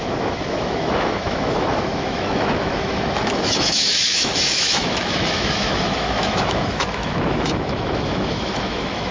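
Diesel locomotives of a freight train running, a steady low rumble, with a brief hiss about three and a half seconds in.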